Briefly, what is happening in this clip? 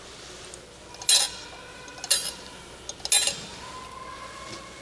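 A metal thurible being swung during incensing.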